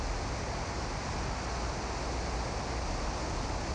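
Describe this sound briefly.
Steady rushing noise of a Maule M5-180C light aircraft in flight, heard from a camera mounted outside on the wing: the airstream buffets the microphone, with the engine and propeller blended in. It is heavy at the low end and unbroken.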